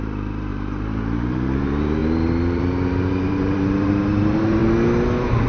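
Motorcycle engine under way, its pitch climbing steadily for about four seconds as it accelerates, then dropping near the end.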